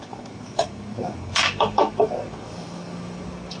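A few sharp little metallic clicks and taps from a screwdriver and screws on a CB radio's steel cover: one click a little under a second in, then a quick run of four or five clicks about one and a half seconds in.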